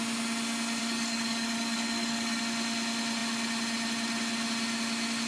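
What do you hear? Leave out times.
Small electric motors of a rose engine running steadily as it cuts a rosette pattern into a turned wooden dome with a belt-driven cutter on a spherical slide rest. A constant hum with a faint high whine over a steady hiss.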